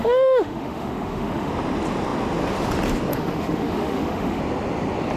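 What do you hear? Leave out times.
Steady rushing noise of a flowing stream and wind.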